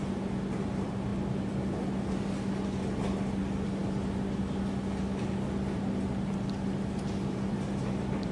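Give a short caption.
Steady room hum and hiss with one constant low tone, unchanging throughout: machine-like background noise of the room, with no speech.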